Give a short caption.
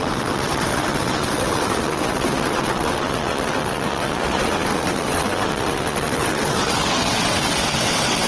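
Garden waterfall running into a pond.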